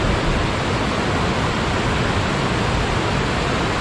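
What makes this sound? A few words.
waterfall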